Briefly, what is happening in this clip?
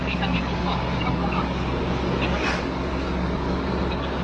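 Isuzu NPR Turbo diesel truck driving along a road, heard from inside the cab: a steady engine hum with road noise.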